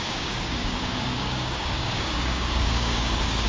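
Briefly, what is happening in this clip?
Steady heavy rain, with low rumbles of thunder rolling in and out.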